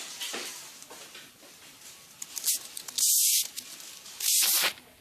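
Two short, loud hissing bursts about a second apart, each lasting about half a second, over faint rustling.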